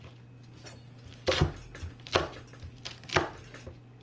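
Chef's knife chopping green chillies and spring onion on a bamboo cutting board: about half a dozen sharp, uneven chops, starting about one and a half seconds in.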